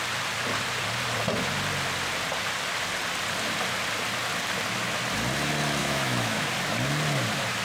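Chevrolet Niva engine revving up and dropping back three times in quick succession as the SUV crawls over rocks in a shallow stream bed, with a sharp knock about one and a half seconds in. Water rushes over the rocks nearby throughout.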